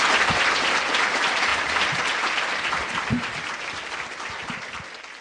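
Live audience applauding at the end of a stand-up comedy routine. The clapping fades out gradually over the last few seconds.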